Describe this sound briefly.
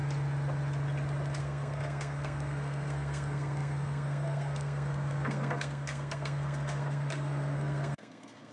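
Komatsu D475A-5 crawler dozer's diesel engine running with a steady low drone, with sharp metal clanks and creaks from the machine.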